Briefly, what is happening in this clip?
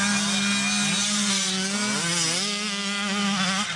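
Several motocross bikes' engines revving up and down as they ride the track, overlapping at different pitches, with the engine notes rising and falling through gear changes and throttle.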